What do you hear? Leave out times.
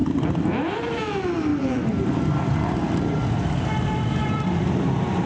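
Motorcycles riding past one after another, their engines running under light acceleration.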